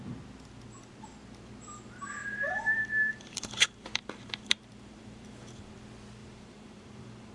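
Puppy whining: a high, steady whine of about a second with a short rising whimper under it, followed by a quick run of several sharp clicks.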